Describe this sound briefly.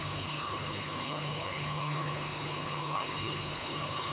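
The three spindle motors of a semi-automatic glass edging and beveling machine run steadily with their diamond wheels.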